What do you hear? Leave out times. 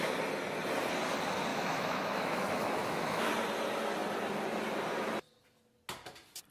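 Handheld butane blowtorch on a gas canister: a click or two as it is lit.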